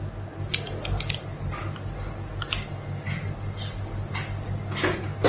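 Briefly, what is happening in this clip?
Small magnetic balls clicking sharply, a few separate clicks, as a chain of them is pressed into place on a block of magnet balls, over a steady low hum.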